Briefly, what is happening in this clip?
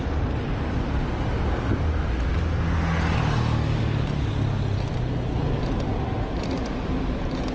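Busy road traffic.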